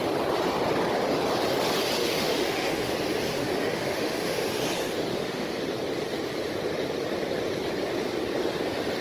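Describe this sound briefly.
Ocean surf breaking on the shore: a steady rush of foaming water that swells and ebbs, with a few louder hissing surges.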